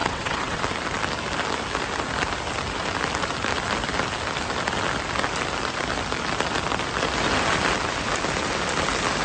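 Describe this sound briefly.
Steady rain falling, a dense, even spread of drop sounds that holds at one level throughout.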